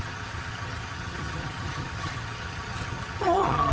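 Steady low hum of a game-drive vehicle's engine idling. A person's voice sounds briefly near the end.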